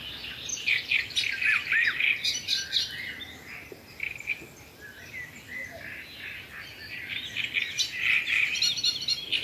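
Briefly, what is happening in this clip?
Small songbirds singing.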